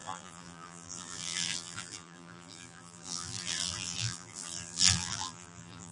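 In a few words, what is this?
water splashing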